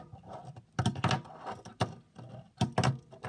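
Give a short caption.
Tech Deck fingerboard clacking and rolling on a plastic ramp and wooden tabletop.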